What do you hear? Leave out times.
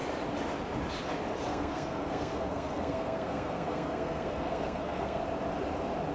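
Metrowagonmash metro train heard from inside the car while running at speed through the tunnel: a steady loud rumble with several humming tones from the drive, and occasional clacks from the wheels on the rails.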